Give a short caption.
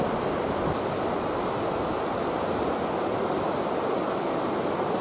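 Steady rush of river water churning over a weir.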